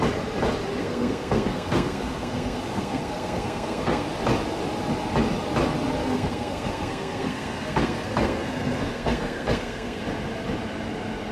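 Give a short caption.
JR East 209 series electric train running through, its GTO-VVVF inverter and traction motors giving a wavering tone under steady clickety-clack from the rail joints.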